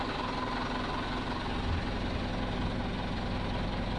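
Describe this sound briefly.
Mitsubishi Fuso Canter truck's engine idling steadily, heard from inside the cab.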